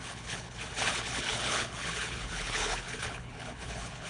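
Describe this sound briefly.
Rustling and handling of a pair of shoes and their packaging.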